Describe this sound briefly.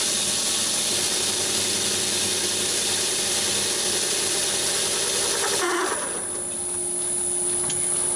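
Metal lathe running with a 10 mm end mill in the tailstock drill chuck, cutting a flat bottom into a bored hole in the spinning workpiece.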